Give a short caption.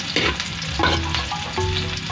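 Chopped takway (taro runners) sizzling as they hit a hot steel wok and fry, while a metal spatula stirs them, clicking and scraping against the pan many times.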